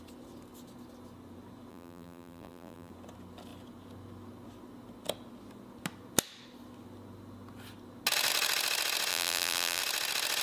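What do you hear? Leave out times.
Canon EOS-1D X Mark II being handled: scattered clicks and a crackly rustling stretch as its memory-card door and cards are worked.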